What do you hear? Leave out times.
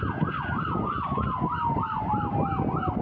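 Emergency sirens heard from inside a responding fire engine's cab.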